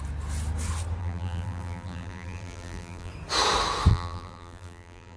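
A low rumble, then a short, sharp breath out through the nose about three seconds in, followed by a single click.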